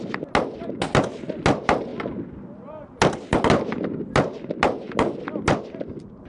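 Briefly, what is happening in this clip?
Small-arms fire: many rifle shots at uneven intervals, singly and in quick strings.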